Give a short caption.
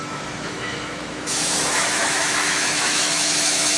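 Steady workshop machinery hum with several held tones.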